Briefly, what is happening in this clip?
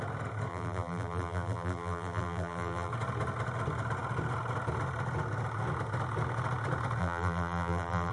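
1983 Yamaha RD350 YPVS two-stroke parallel-twin engine idling steadily.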